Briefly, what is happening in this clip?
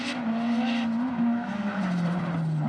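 Two drift cars, a BMW E36 coupe and a Nissan S-chassis coupe, running in tandem: both engines rev hard, their pitch rising and falling over and over with the throttle, over repeated tyre squeal as the cars slide sideways.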